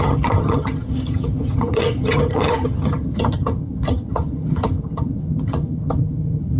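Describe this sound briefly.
Hydraulic floor jack being pumped by hand to raise its saddle and wood block up against the oil pan.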